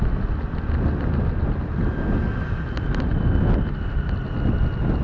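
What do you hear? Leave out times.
Steady road and engine rumble heard from inside a moving car, with wind noise on the microphone.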